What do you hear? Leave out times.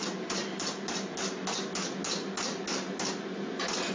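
Slap Chop plunger-style food chopper being slapped down again and again.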